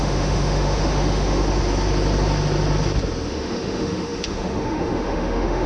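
Glastron 1700 runabout's engine running at speed under a rush of wind and water. About halfway through, as the boat turns, the engine note drops and the sound dips, then it steadies again.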